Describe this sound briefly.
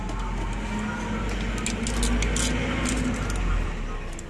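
Light, sharp clicks of stiff insulating paper slot liners being cut and pushed into the slots of a steel generator stator.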